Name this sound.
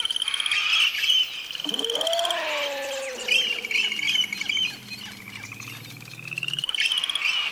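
sound art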